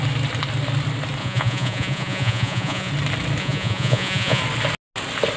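Grated radish halwa frying and sizzling in a wok while a wooden spatula stirs through it, with a few light scrapes over a steady low hum. The sound cuts out for a moment about five seconds in.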